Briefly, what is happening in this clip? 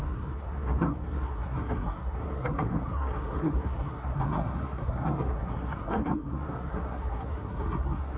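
Running noise of a 15-inch gauge railway carriage in motion, heard from its rear compartment: a loud, steady low rumble with frequent clicks and knocks from the wheels and running gear on the track.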